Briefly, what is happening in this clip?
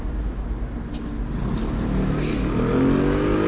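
Street traffic.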